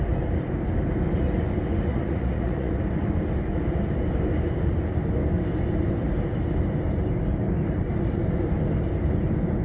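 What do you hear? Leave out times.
Steady low rumble of distant city traffic across open water.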